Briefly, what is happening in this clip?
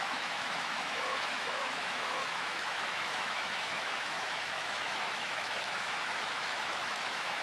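Steady hiss of tyre and wind noise as a vehicle rolls slowly up a leaf-covered dirt lane, with no engine tone standing out.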